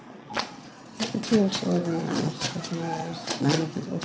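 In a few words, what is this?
playing cards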